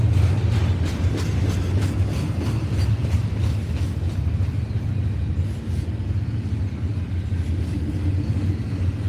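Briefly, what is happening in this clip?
Double-stack intermodal well cars loaded with shipping containers rolling past at close range: a steady low rumble of steel wheels on rail with repeated clicking as the wheels pass over the rails.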